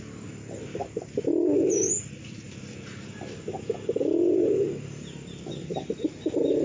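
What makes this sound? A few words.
pigeon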